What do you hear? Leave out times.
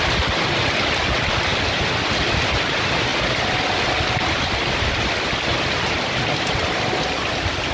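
Heavy rain pouring down onto trees and a wet paved street: a steady, even hiss.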